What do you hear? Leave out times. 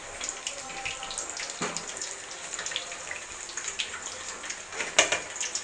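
Masala-coated fish pieces deep-frying in hot oil in an aluminium kadai: a steady sizzle with crackles. Several louder scrapes or knocks, which the pots-and-pans tag and the perforated ladle seen in the pan point to as the ladle against the kadai, stand out.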